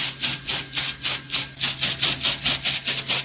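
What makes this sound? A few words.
scrubbing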